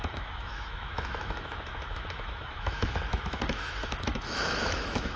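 Computer keyboard typing: faint, irregular key clicks.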